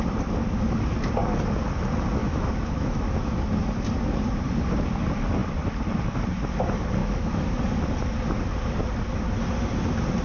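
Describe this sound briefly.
Steady, loud rush of wind over a bicycle-mounted camera's microphone, mixed with the rumble of road-bike tyres on asphalt while riding at race speed in a bunch.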